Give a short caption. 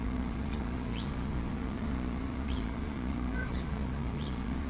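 Small birds chirping: many short, separate calls scattered throughout, over a steady low background hum.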